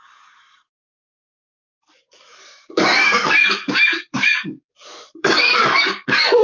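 A man coughing in a run of harsh bursts starting about three seconds in, then a short pause and another bout near the end.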